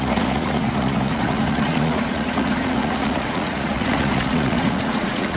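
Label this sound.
boat engine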